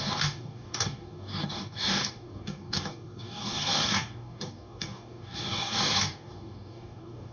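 A kitchen knife blade being sharpened on a piece of concrete: a series of uneven scraping strokes, some short and some drawn out, stopping about six and a half seconds in.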